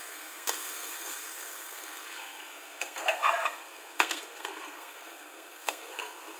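Metal spoon stirring diced potatoes frying in oil in a pressure cooker pot, with a steady sizzle and a few sharp clinks of the spoon against the pot's side.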